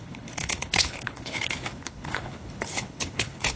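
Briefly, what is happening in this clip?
Snap-off utility-knife blade shaving a block of chalky compressed powder in many quick scraping strokes, with crumbs crunching and crumbling off the block.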